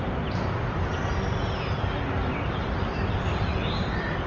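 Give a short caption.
Outdoor ambience.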